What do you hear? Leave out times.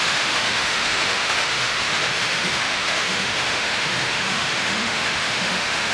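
Model trains rolling along the layout's track: a steady, even rushing hiss of wheels on rails with a faint low motor hum under it.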